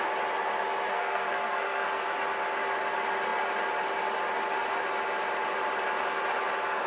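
Metal spinning lathe running steadily with a copper tube turning in it: an even machine hum with several fixed tones over a hiss.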